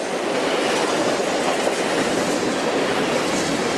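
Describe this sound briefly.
Covered grain hopper cars of a freight train rolling past close by, their steel wheels rumbling and clattering over the rail joints.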